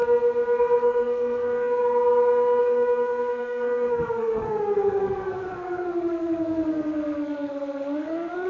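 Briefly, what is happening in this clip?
Outdoor warning sirens sounding the wavering attack signal of a weekly test.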